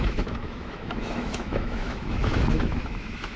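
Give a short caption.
Trail noise from an e-mountain bike riding down a rocky singletrack: tyres rolling and crunching over loose stone and sand under a steady low rumble of wind and vibration on the camera.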